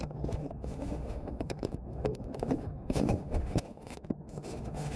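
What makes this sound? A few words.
camera handling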